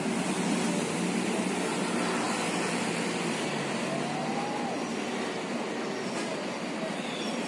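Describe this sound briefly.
Heavy highway traffic of trucks and cars: a steady rumble of engines and tyres.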